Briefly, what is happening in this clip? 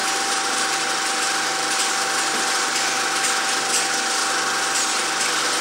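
Film projector running steadily: a constant mechanical whir with a steady high hum and a regular low pulsing.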